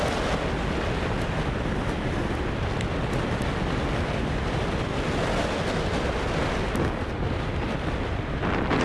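Heavy wind buffeting on the microphone of a moving Piaggio Liberty scooter, a steady low rumble with the scooter's road and engine noise mixed in.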